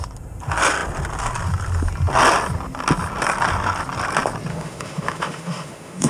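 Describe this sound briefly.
Paintball markers firing in short strings.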